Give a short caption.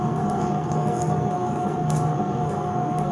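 Sugar wax being pressed onto and peeled off armpit skin with the fingers, giving small sticky clicks and smacks at irregular intervals. A steady hum runs underneath.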